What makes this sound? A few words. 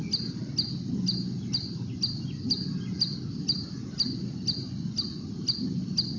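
cricket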